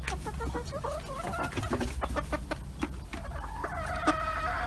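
Backyard hens clucking softly, with a longer drawn-out call near the end and scattered light clicks.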